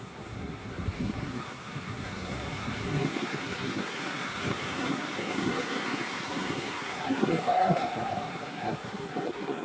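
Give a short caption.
Articulated tram passing by.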